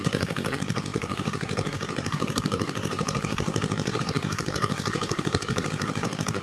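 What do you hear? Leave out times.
Single-cylinder horizontal diesel engine running steadily under load, driving a water pump that draws water out of the pond. Its firing is a fast, even knocking beat.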